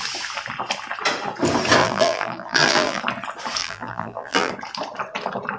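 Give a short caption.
A ladle stirs through simmering fish curry in a metal kadai, sloshing the gravy and knocking against the pan now and then.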